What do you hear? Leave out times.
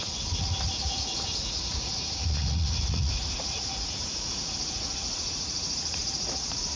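A steady, high-pitched chorus of insects chirring continuously.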